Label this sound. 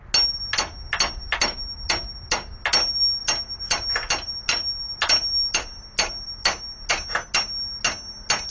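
hammer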